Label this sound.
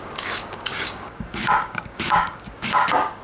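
knife chopping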